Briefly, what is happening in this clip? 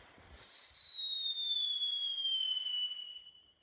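A whistling firework, probably a whistler with a report.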